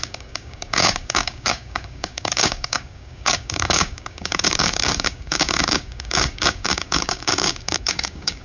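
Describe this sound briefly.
Velcro hook-and-loop fastener being peeled apart slowly: a close, crisp crackle of many small ticks in quick runs, with short pauses between runs.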